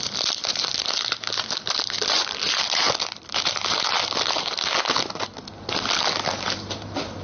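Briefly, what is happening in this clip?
Foil trading card pack wrapper being torn open and crinkled by hand.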